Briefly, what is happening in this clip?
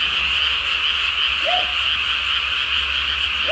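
Frog chorus at night: a dense, unbroken high-pitched chorus of many frogs.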